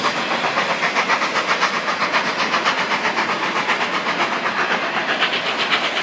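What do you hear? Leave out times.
Narrow-gauge steam train running past with rapid, steady exhaust beats and the clatter of the train on the rails.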